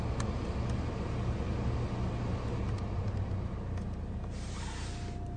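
Hyundai i30's diesel engine idling, a steady low rumble heard inside the cabin, with several clicks of climate-control buttons being pressed early on and a short hiss about four seconds in.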